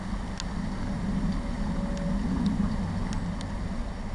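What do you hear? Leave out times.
Steady rain falling on garden foliage under a low, even rumble, with scattered sharp taps of drops.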